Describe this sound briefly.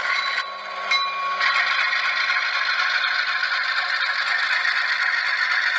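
Model freight train cars rolling steadily along the layout track, the wheels giving a continuous scraping rattle and clatter.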